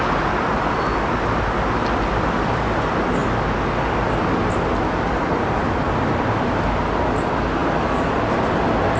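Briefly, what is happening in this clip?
Boeing 777-300ER airliner's twin GE90-115B turbofans heard from the ground as the jet passes low overhead on approach.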